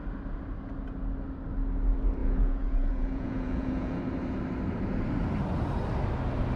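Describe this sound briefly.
Road traffic: cars and trucks passing on the road, their engines and tyres swelling and fading several times.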